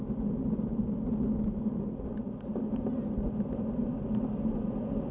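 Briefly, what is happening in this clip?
Steady rumble of wind on the microphone and tyre noise from a road bike being ridden at speed.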